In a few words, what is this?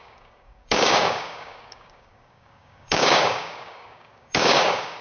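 pistol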